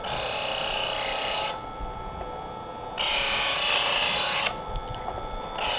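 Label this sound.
knife sharpener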